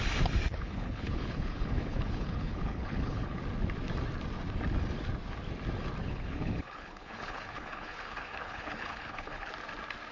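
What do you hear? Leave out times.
A mountain bike rolling over a dry dirt trail: tyre noise with scattered rattles and clicks from the rough ground, under wind buffeting the bike-mounted camera's microphone.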